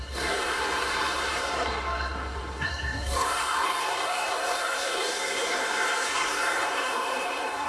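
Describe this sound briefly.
Air horn of a CN SD70M-2 diesel locomotive blowing two long blasts.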